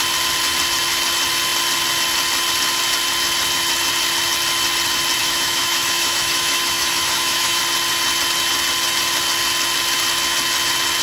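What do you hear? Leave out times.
Black and Decker 8V cordless drill running at one steady speed with an even motor whine, turning a copper core wire so that fine copper wire winds onto it as a coil.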